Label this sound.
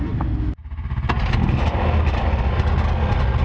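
snowmobile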